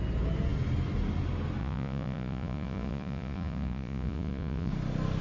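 A low, steady motor-vehicle engine rumble, swelling slightly about half a second in and again near the end.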